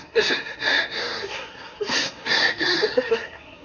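A person gasping and blowing out sharp, hissing breaths, about six in four seconds, mixed with snorts and short chuckles: the breathing of a mouth burning from hot chili.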